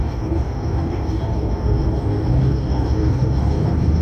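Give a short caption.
Low rumble of a freight train pulling away after clearing the crossing.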